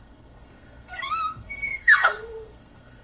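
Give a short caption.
A toddler's short high-pitched squeals.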